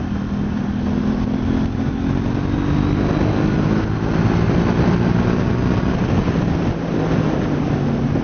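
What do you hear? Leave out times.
2019 KTM 790 Duke's parallel-twin engine breathing through a Mivv Delta aftermarket exhaust, pulling steadily on the road.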